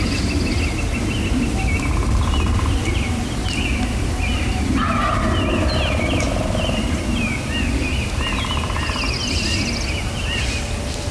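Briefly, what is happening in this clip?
Wild turkeys calling.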